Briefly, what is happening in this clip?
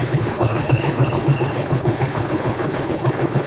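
CNY E960 portable embroidery machine stitching a design: a steady, fast needle rattle over a low motor hum.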